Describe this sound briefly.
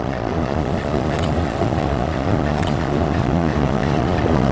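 A TU2 narrow-gauge diesel locomotive's V12 diesel engine running as the locomotive rolls slowly up to and past the listener, growing steadily louder. Occasional sharp clicks come from the wheels on the track.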